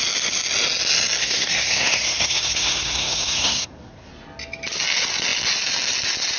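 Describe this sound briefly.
Stick-welding arc crackling and sizzling steadily while a hot pass is run on a pipe joint.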